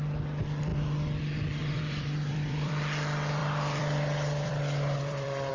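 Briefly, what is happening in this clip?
Cessna 182Q Skylane's six-cylinder Continental O-470 engine and propeller running at takeoff power as the float plane climbs out, a loud steady drone.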